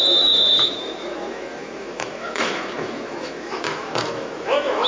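Referee's whistle, then a few sharp hand-on-ball hits of a beach volleyball rally, the loudest about two seconds in. A second short whistle sounds near the end as voices rise.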